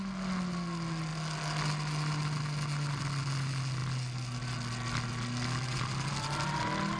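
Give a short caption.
2003 Yamaha R1's 998 cc inline-four engine at speed, with wind rushing over the helmet-mounted microphone.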